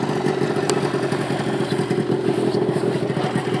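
Snowmobile engine idling steadily, with a fast, even pulse.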